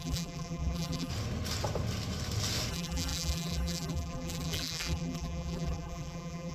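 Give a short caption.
Steady low kitchen hum.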